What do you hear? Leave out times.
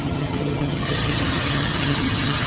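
Pork and squash pieces in a pot on a gas stove, sizzling steadily.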